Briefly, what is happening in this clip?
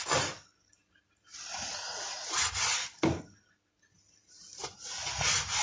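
Kitchen knife chopping thin slices of cured ham on a cutting board: four short spells of quick cutting strokes and scraping, with pauses between.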